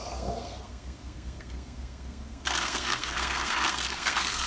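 Liquid pouring out of a cut-open breast implant, a steady splashing gush that starts suddenly about halfway through.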